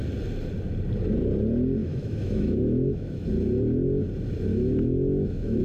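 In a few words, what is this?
ATV engine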